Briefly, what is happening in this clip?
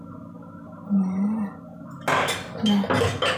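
A glass jar clinking and knocking against other kitchen containers as it is handled and put away.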